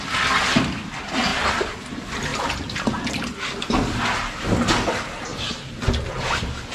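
Person wading through deep water in a flooded mine tunnel, the water sloshing and splashing in repeated surges about once a second.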